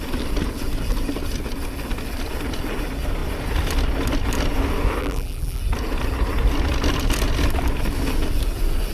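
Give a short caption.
Mountain bike descending a rough bike-park trail over brake bumps: a loud, steady rumble and rattle of tyres and bike on the rough ground.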